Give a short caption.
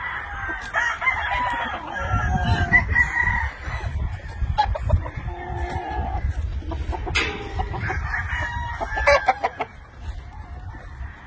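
Many penned roosters crowing one after another, some overlapping, with clucking between the crows.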